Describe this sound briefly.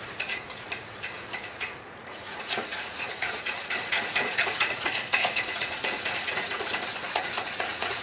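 Wire balloon whisk beating egg yolks and sugar in a stainless steel bowl, the wires clicking rapidly against the metal.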